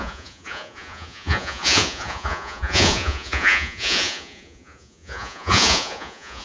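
An American Akita puppy and an old golden retriever play-fighting, with irregular short bursts of growling and scuffling; the loudest comes about five and a half seconds in.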